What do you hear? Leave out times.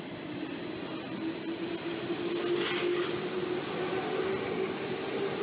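Orange commuter electric train pulling out of a platform, its traction motors humming and rising slowly in pitch as it accelerates.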